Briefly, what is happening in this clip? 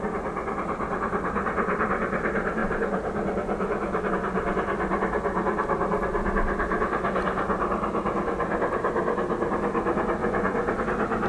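Great Western steam locomotive working a train under steam, its chuffing exhaust beats getting gradually louder as it approaches.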